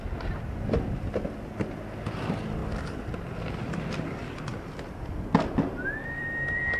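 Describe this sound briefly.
Skateboard wheels rolling on hard ground, with a few sharp clacks of the board hitting the ground.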